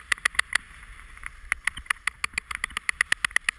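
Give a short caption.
Skis sliding down a snow slope.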